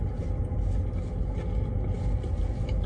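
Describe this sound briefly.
Steady low rumble and hum of a semi truck idling, heard from inside the cab, with faint clicks of chewing on a sandwich.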